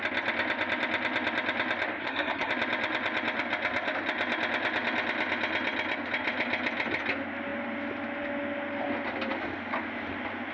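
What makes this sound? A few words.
hydraulic breaker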